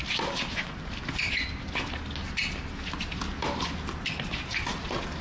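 Tennis court sounds on a hard court: irregular sharp knocks of tennis balls being struck and bounced, with short squeaks, over a steady low rumble.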